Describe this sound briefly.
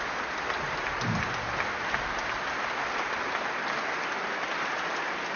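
Concert audience applauding, a dense, steady clapping that holds at the same level throughout.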